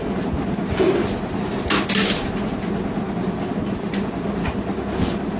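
A few light clicks, then a short, louder clatter of sharp clicks a little after one and a half seconds in, with faint ticks later: hard objects being handled, most likely toys being picked up off-camera.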